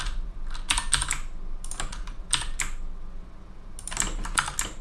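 Computer keyboard keystrokes clicking in short clusters of a few presses, spaced about a second apart.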